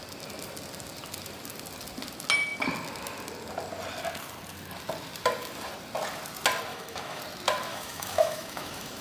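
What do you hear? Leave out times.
Chapati frying in oil in a pan, a faint steady sizzle, with a metal spoon spreading oil over it and a few sharp clinks of the spoon against the pan or glass.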